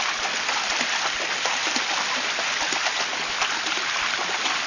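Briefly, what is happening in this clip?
Steady splashing and trickling of water pouring into a shallow pool, with many small splashes from a dog wading through the water.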